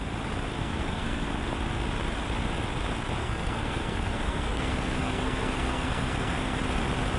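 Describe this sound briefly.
Heavy wind rush on the rider's microphone over a motorcycle engine cruising at highway speed.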